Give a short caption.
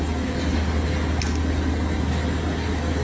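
Steady low machine rumble and hum, with occasional sharp clicks and scrapes of a hoof knife prying small rocks out of a cow's hoof sole.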